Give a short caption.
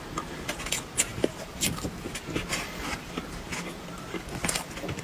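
Close-up eating sounds: a spoon scooping soft cream dessert from a foam takeaway box, with wet mouth clicks and smacks of chewing. Many short sharp clicks come at irregular intervals.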